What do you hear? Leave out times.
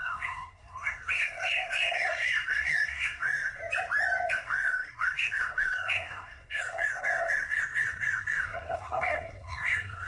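White-crested laughingthrush singing: long runs of rapid chattering, cackling notes mixed with short whistles, breaking off and starting again several times.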